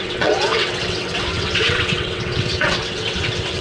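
Tap water running into a stainless steel bowl in a sink as raw squid are rinsed by hand, splashing and sloshing. A few sharp clicks or knocks cut through, about half a second in, near two seconds and near three seconds.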